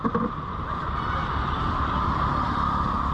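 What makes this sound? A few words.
traffic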